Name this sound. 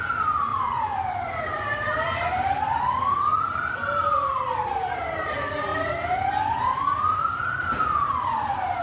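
siren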